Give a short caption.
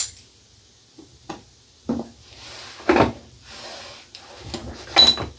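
Shaving gear and hard items being handled and set down at a bathroom sink: a run of scattered sharp clicks, clinks and knocks.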